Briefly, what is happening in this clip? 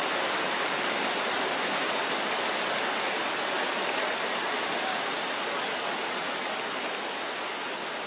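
River rapids rushing over rocks.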